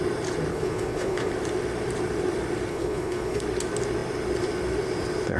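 Steady low background hum of room noise, with a few faint clicks a little past the middle.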